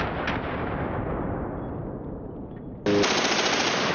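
Full-auto fire from a CMMG MkW-15 rifle chambered in .458 SOCOM. Sharp shots come about three a second at first, the sound then grows duller and fainter, and about three seconds in there is a sudden loud blast of noise.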